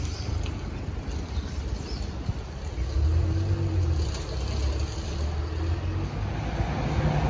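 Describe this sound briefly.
Road traffic.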